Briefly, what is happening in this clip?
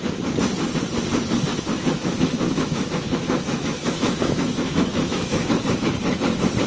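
Hunslet Austerity 0-6-0 saddle tank steam locomotive working hard up a steep gradient, its exhaust beating in a steady, even rhythm with a hiss of steam. It is heard from an open window of a carriage behind, with the carriage wheels running on the rails under it.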